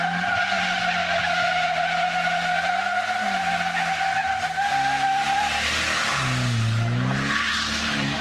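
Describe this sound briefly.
Car driven hard through a slalom on tarmac: the engine revs rise and fall with each turn, and the tyres squeal in several long drawn-out squeals.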